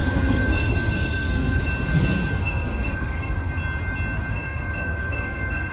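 Railroad crossing bells ringing steadily while the gates stay down, over the fading low rumble of a departing intermodal freight train.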